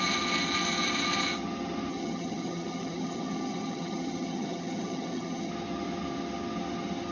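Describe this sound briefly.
Bench grinder running steadily while a steel blade for a woodturning tool is pressed against the abrasive wheel, giving a harsh grinding hiss over the motor's steady hum.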